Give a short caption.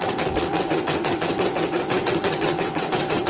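CNY portable computerized embroidery machine stitching, a rapid, steady clatter of needle strokes. It gets louder.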